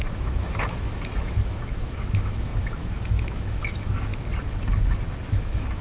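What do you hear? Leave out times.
Water lapping and splashing against the hull and outrigger float of a Hobie Adventure Island sailing kayak moving slowly through calm water. There is a low, uneven rumble underneath, with small irregular splashes now and then.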